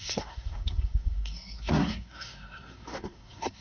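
Handling noise from a phone being moved about: a string of clicks and knocks over a low rumble, with a louder thump about two seconds in.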